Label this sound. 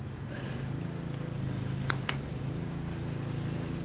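engine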